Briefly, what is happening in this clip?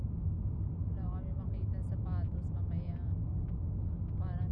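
Steady low road and engine noise inside a moving car's cabin.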